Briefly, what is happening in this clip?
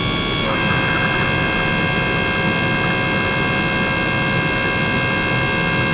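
Small electric gear pump running, circulating water: a steady hum with several high whining tones.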